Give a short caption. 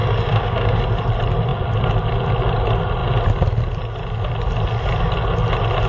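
Steady low vehicle rumble with an even hum, unchanged throughout.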